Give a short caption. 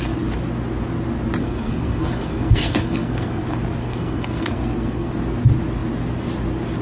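Stiff chrome trading cards handled by hand: soft slides and light ticks of card stock as cards are pulled from a stack and turned over.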